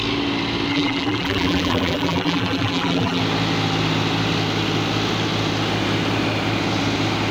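Tractor diesel engine running steadily; its speed changes about one and a half to two and a half seconds in, then holds at a steady pitch.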